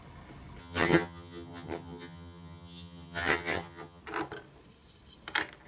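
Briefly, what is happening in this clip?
Large plastic building blocks and marble-run pieces being pressed onto a plastic baseplate and onto each other, giving irregular sharp clicks and knocks.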